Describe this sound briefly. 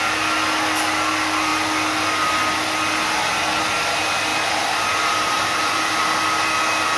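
Handheld hair dryer running steadily, blowing wet acrylic pour paint across a canvas. A steady whine sits over the rush of air.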